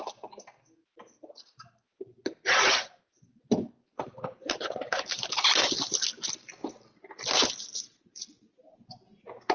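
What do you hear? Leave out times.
A boxed Panini Prominence football card pack being torn open by hand: its cardboard and wrapper tear and crinkle in irregular bursts, with a few sharp snaps.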